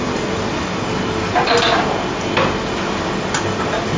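Busy shop-street ambience: a steady background hum with three short sharp knocks, about a second apart, and a brief snatch of a voice.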